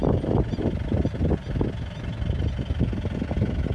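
Safari jeep driving on a dirt track, seen from inside the cab: the engine runs under a heavy, uneven rumble with irregular knocks and jolts.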